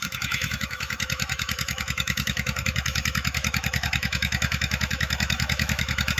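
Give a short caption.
Massey Ferguson tractor's diesel engine running steadily as the tractor drives toward the listener, growing gradually louder as it comes closer.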